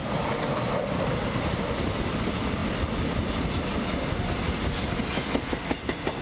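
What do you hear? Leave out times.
Korail electric train passing close by, its wheels clicking over the rail joints over a steady rumble.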